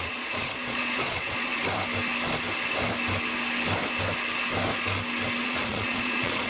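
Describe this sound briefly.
Milling machine running steadily.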